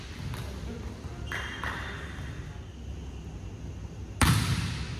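A single sharp volleyball impact about four seconds in, a loud slap that rings on through the reverberant indoor hall, over a low background of court noise.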